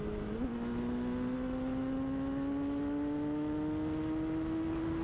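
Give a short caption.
Kawasaki ZX-10R's 1000cc inline-four engine running at freeway speed, with a steady rush of wind and road noise.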